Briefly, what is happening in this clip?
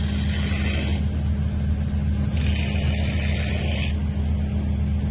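A boat's engine running steadily with a low drone, heard from on board, with a few short bursts of hiss over it.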